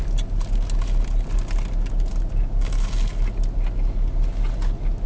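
Steady low hum of a car engine idling, heard from inside the cabin, with scattered small clicks and crackles from eating and a brief rustle of paper wrapping about three seconds in.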